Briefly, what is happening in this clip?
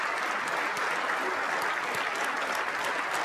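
Sustained applause from a large crowd standing and clapping, steady and unbroken throughout.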